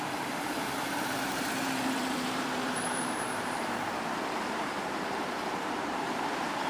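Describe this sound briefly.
Steady road traffic of buses and passing cars: bus engines running under tyre and road noise.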